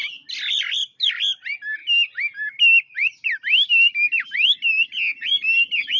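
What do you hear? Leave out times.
Chinese hwamei (Garrulax canorus) singing: a long, loud, nearly unbroken run of rapid, varied whistled notes, with three stretches of lower, fast rattling notes mixed in.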